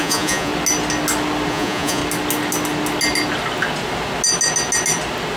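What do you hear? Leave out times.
Paintbrush clinking against a glass water jar while being rinsed.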